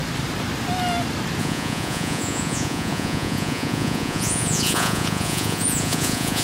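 Baby macaques giving faint, high-pitched squeaks, with one longer squeal that falls steeply in pitch about four and a half seconds in, over a steady low background hum.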